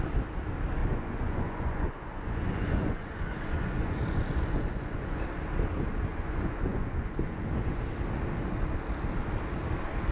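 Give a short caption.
Wind and road noise rushing steadily over the microphone of a moving motorbike.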